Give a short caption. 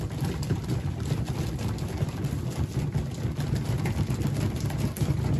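A dense flock of young pigeons feeding: a steady patter of many beaks pecking at food on the floor, with low pigeon cooing underneath.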